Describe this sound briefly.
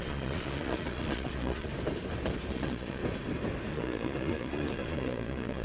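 Freight cars of a passing manifest train (lumber flatcars, tank cars, covered hoppers) rolling by at close range: a steady rumble of steel wheels on rail with faint scattered clicks.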